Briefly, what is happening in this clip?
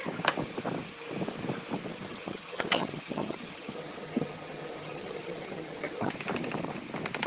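Woodworking shop noises.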